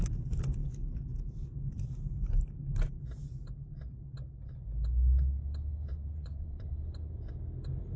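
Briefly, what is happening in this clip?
Car cabin noise while driving: a steady low engine and tyre rumble, with many small clicks and light rattling inside the car.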